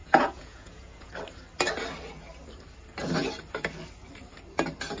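Metal spoon stirring and scraping through a thick vegetable curry in an aluminium pot, with three sharp clinks of the spoon against the pot.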